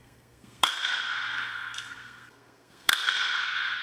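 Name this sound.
baseball bat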